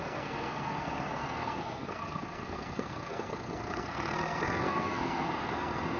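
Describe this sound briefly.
JCB 3DX backhoe loader's diesel engine running steadily while the machine moves with a concrete culvert pipe slung from its front loader bucket.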